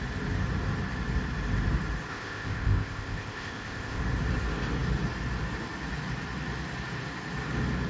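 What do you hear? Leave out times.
Allis-Chalmers D19 tractor engine running at idle, its note shifting a few times, with a faint steady high whine alongside.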